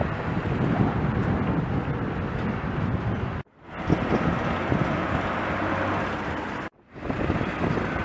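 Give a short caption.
Road traffic: vehicle engines and tyres on a street.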